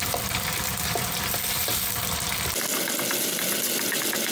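Metal spatula scraping and tapping against a steel wok as a block of corned beef is broken up in sizzling oil with chopped shallots and garlic. About three seconds in, the low rumble underneath stops and quicker, sharper ticks take over.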